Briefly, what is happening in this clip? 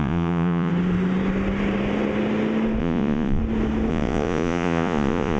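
Vehicle engine working hard as it drives up a sand dune, its revs dipping.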